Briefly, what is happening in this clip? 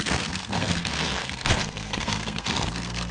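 Crinkling and rustling as the kit's packaging and plastic parts are handled, a run of small irregular crackles.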